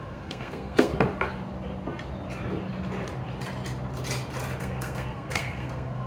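Kittens' claws scratching and clicking on a rough wooden table leg and paws pattering on wooden floorboards: a few sharp knocks about a second in, then scattered light clicks and scrapes, over a steady low hum.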